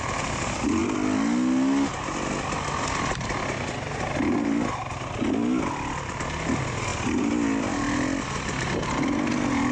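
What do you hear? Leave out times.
Dual-sport motorcycle engine being ridden off-road, its revs climbing and falling back about a dozen times as the throttle is opened and closed.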